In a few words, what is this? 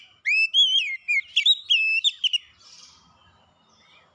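magpie-robin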